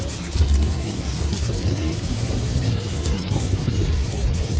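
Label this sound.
thunderstorm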